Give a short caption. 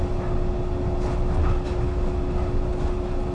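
Interior sound of the O'Hare airport people mover, a rubber-tyred automated VAL 256 tram, running along its guideway.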